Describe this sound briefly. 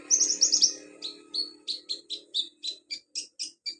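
Caged sunbird (konin, 'kolibri ninja') singing: fast runs of thin, high-pitched chirps and trills.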